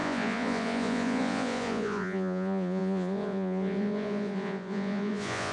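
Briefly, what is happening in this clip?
Rally car engines at full attack on a tarmac stage, one car after another, each engine note climbing and dropping through gear changes.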